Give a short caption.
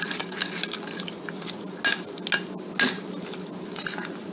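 A steel spoon stirring thick semolina (rawa) idli batter in a bowl, making soft wet scraping.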